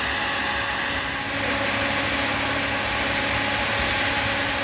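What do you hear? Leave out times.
Biodiesel cog-railway locomotive's diesel engine running steadily.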